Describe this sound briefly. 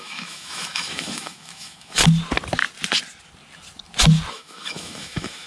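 Axe chopping into a log.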